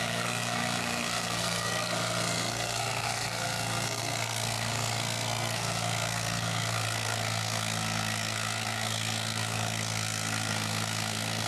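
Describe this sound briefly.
1956 Farmall 300's four-cylinder engine running hard under load, pulling a weight-transfer sled in a tractor pull.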